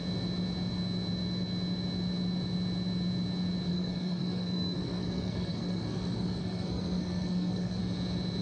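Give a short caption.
Cabin noise of a Tupolev Tu-134B-3 in cruise-like steady flight: its two rear-mounted Soloviev D-30 turbofans run with a steady high whine over a constant low drone and the rush of air along the fuselage.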